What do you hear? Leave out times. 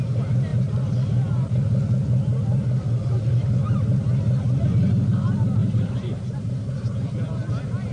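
Off-road Jeep CJ engine running throughout, with crowd voices.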